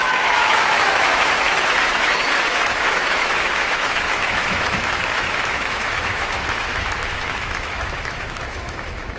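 Large theatre audience applauding, the clapping slowly dying away toward the end.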